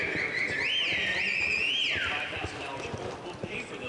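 A person whistling: one long whistle of about two seconds that rises, holds, dips and rises again, then falls away. Under it are the soft thuds of a horse's hooves loping on arena dirt.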